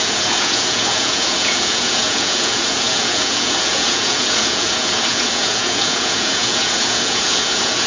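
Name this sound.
frying meat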